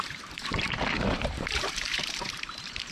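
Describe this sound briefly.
Pond water sloshing and pouring as a sample is scooped up to check it for zooplankton.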